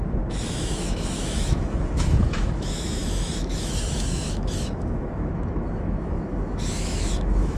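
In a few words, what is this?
spray can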